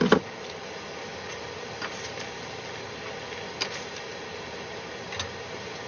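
Chicken breasts sizzling in a glaze in a pan, a steady low hiss. A sharp double clatter just after the start is the loudest sound, and a few light clicks follow as tongs touch the pan.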